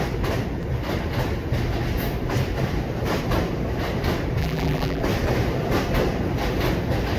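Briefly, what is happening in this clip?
R46 subway train departing along the elevated track: a loud, steady rumble of steel wheels with a rapid, irregular clatter of clicks over the rail joints.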